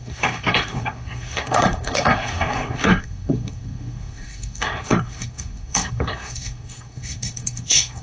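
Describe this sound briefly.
Scissors snipping the ends of a cotton-cord tassel: a handful of sharp, separate snips among soft rustling of the cord being handled.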